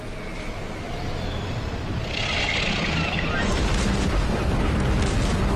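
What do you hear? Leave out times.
Cannon fire from sailing warships.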